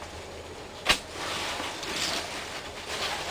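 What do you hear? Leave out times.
Secateurs snipping courgette stems.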